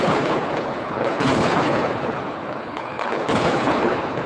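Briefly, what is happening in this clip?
Aerial firework shells bursting in a dense, continuous barrage.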